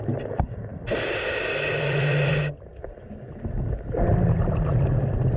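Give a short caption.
Scuba breathing heard underwater through a regulator.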